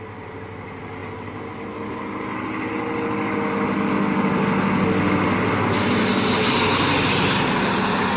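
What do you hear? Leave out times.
EMD GL26MC diesel locomotive's multi-note air horn.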